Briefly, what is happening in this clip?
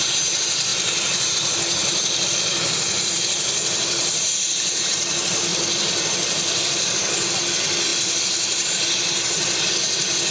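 Helicopter's turbine engine running at ground idle on the pad with the rotor turning: a steady whine and loud hiss over a constant hum, unchanging in pitch and level.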